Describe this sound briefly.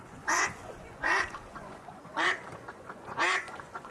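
A duck quacking.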